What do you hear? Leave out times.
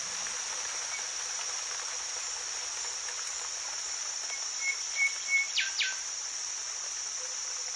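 Rainforest ambience: a steady high-pitched chorus of insects such as crickets.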